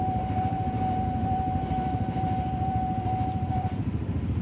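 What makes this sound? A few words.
level crossing alarm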